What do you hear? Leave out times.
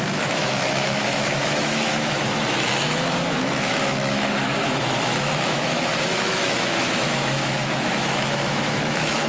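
Engines of many compact demolition-derby cars revving and running hard at once, rising and falling in pitch, with an occasional crash as the cars hit each other.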